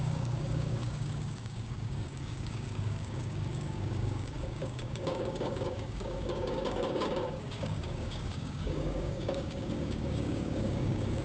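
Fried rice sizzling in a wok over a gas burner while a metal ladle scrapes and clinks against the wok as the rice is stirred and tossed. A run of sharper ladle clicks comes about five to seven seconds in.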